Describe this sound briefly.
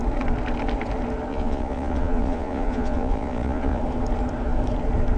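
Eahora Juliet e-bike under way.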